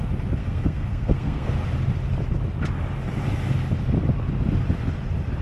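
Wind buffeting the microphone on the deck of a sailing yacht at sea, with water washing past the hull, in uneven gusts.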